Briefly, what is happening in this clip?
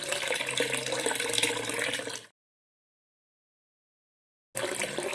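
Liquid pouring with a steady, tap-like running hiss in two spells.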